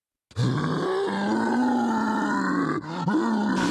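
Golden Great Ape's roar, a deep processed monster roar from an anime. It starts abruptly about half a second in, holds for over two seconds and falls in pitch as it ends, then a shorter second roar follows near the end.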